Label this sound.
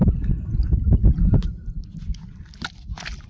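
mud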